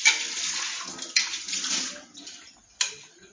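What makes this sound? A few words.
water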